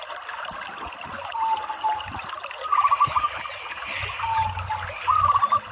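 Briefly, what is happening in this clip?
Female zebra dove (perkutut) calling.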